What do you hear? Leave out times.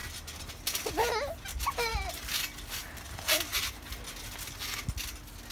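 Children squealing and giggling in short bursts, with scattered thumps and rustles from jumping on a trampoline.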